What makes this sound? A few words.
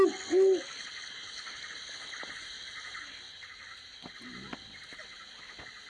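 owl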